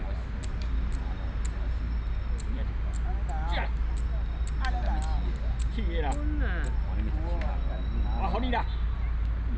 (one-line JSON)
{"title": "榮星公園, Zhongshan District - Old man playing chess", "date": "2014-01-20 15:33:00", "description": "Old man playing chess and Dialogue among the elderly, Traffic Sound, Binaural recordings, Zoom H4n+ Soundman OKM II", "latitude": "25.06", "longitude": "121.54", "timezone": "Asia/Taipei"}